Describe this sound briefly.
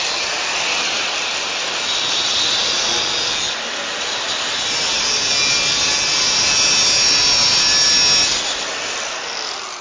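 Angle grinder cutting through the steel chassis frame of a Mercedes Sprinter, a loud, continuous grinding whine that wavers in pitch under load, with brief let-ups.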